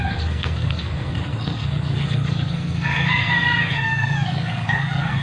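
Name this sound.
rooster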